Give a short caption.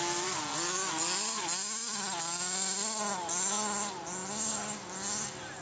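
Two-stroke petrol engines of 1/5-scale HPI Baja RC trucks revving up and down as they drive across the grass. The pitch keeps rising and falling, with long sweeping glides as they pass.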